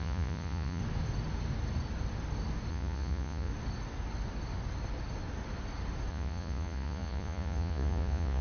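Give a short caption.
Crickets chirring steadily over a low outdoor rumble.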